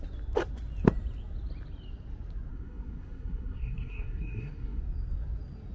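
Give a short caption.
Small birds chirping in short, scattered calls over a steady low rumble.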